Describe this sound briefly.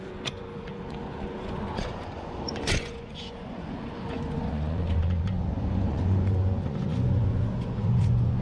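Road traffic.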